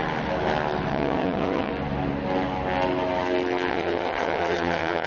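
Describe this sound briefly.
Radial-engine North American T-6 Texan propeller aircraft flying a display pass, giving a loud, steady engine drone whose pitch drifts slowly up and down.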